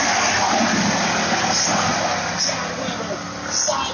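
Pack of hobby stock race cars' engines running on a dirt oval, passing close and then fading as the cars move away down the track.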